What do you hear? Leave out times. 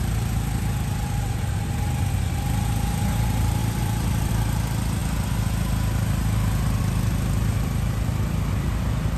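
A tuk-tuk's engine running steadily under way in city traffic, with road and traffic noise around the open passenger cab.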